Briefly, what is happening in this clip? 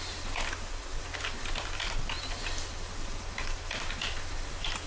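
Computer keyboard keys clicking in short irregular runs as numbers are typed into a calculator program, over a steady low hum.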